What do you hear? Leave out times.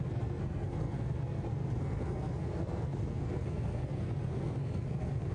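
Embraer 190's General Electric CF34-10E turbofans at takeoff thrust, heard from inside the cabin along with the rumble of the wheels on the runway: a steady, loud, low roar with a thin steady whine above it.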